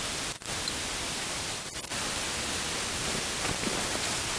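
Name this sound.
cooler fan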